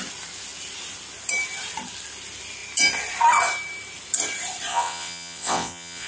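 Fried potato wedges sizzling in spice paste and oil in a kadai while a spatula stirs them, scraping the pan several times over a steady frying hiss.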